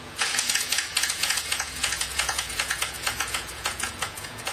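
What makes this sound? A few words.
prize wheel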